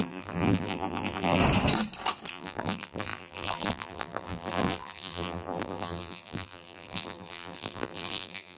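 Rustling and clicking from a recording device being carried and handled, its microphone rubbing against fabric, in a dense, irregular patter with a louder scrape about a second in.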